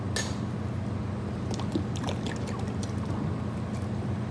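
Pineapple juice pouring from a jug onto rolled oats and fruit puree in a plastic tub, with a few faint clicks and a steady low hum underneath.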